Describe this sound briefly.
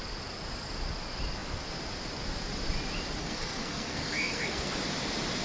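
Forest ambience.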